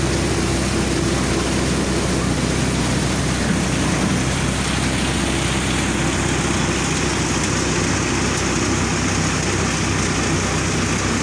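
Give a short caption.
Engine-driven crop thresher running steadily while dry cut crop is fed into it: a continuous mechanical hum with a steady hiss of straw and grain passing through.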